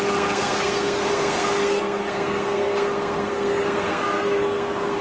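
Steady drone of heavy forging-press machinery with a constant mid-pitched whine running through it, and no hammer blows.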